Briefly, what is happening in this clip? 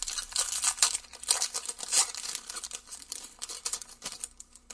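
A Magic: The Gathering draft booster pack's foil wrapper being torn open and crinkled.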